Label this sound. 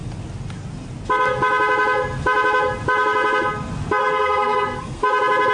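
motorcycle horn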